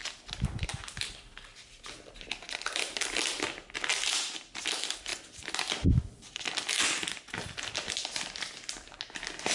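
Frosted plastic bag crinkling in bursts as its adhesive flap is peeled open and it is pulled off a handheld remote controller. One dull thump about six seconds in.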